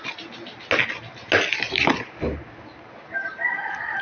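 A metal spoon stirring a thick creamy coconut and jelly mixture in a bowl, knocking and scraping against the bowl about five times. A rooster crows in the background near the end.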